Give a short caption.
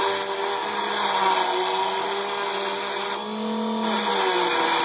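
Electric bench grinder running with steel pressed against the wheel, grinding the rust off an old splitting maul head and putting a new edge profile on it. A steady motor hum over a grinding hiss, the hum dipping in pitch a few times.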